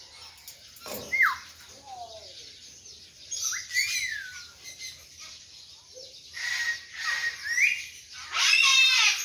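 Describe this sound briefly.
Bird calls.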